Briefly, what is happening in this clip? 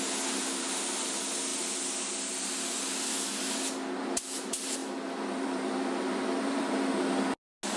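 Air hiss of a gravity-feed spray gun spraying paint, over the steady hum of a paint booth's exhaust fan. The hiss lets up briefly a few times between passes.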